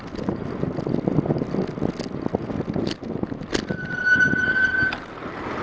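Wind buffeting and road rumble on a bicycle-mounted camera in moving traffic, full of small knocks and rattles. About two-thirds in, a steady high-pitched squeal lasts just over a second.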